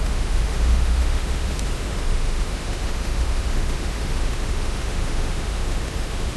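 Steady hiss with a low hum underneath: constant background noise of the recording.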